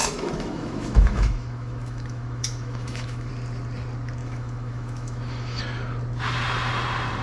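A spoon clinks and knocks against the bowl as a bite of chicken stew is taken, then quiet eating over a low steady hum, with a soft breathy hiss for about two seconds near the end.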